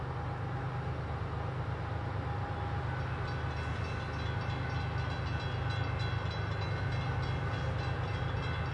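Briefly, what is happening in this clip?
Union Pacific diesel locomotives leading a freight train approach with their engines running, growing steadily louder.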